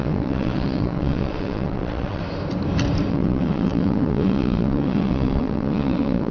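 Steady low engine drone, with a couple of faint sharp clicks about two and a half seconds in.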